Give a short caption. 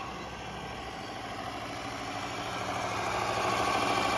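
Electric boat motor, fitted with a copper water-cooling coil, running steadily with a mechanical hum.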